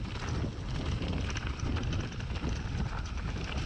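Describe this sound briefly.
Wind buffeting an action camera's microphone over the knocks and rattles of a bicycle riding over rough, rocky ground.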